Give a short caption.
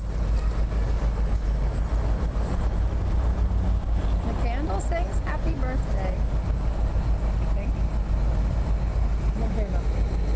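Dogs whining and yipping now and then over a steady low rumble.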